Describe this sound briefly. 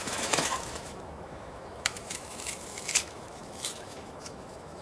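A caged canary fluttering its wings in a wire birdcage.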